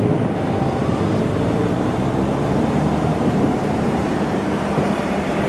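Road traffic at a railway level crossing: car engines idling and starting to pull away, a steady rumble with no crossing bell.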